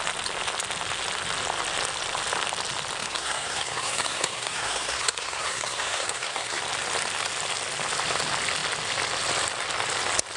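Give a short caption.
Steady sizzling hiss of meat cooking in a pot over a wood fire, with a few sharp clicks as metal tongs turn the pieces against the pot.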